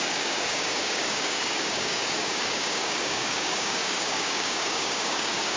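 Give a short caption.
A waterfall's steady, loud rush of falling water, with no pitched tones or distinct impacts.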